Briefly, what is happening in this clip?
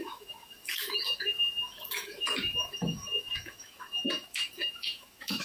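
Close-up eating sounds: irregular wet clicks and smacks of chewing, lips and fingers working rice and chicken curry by hand, over a faint steady high whine.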